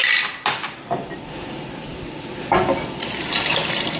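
A few clatters of kitchenware in the first second, then, from nearly three seconds in, home-canned turkey stock poured into a hot stainless-steel pot of softened vegetables, sizzling as it hits the pan.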